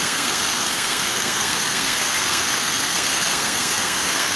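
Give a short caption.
Floodwater pouring over a low ledge in a brick channel into churning white water below: a steady, even rush.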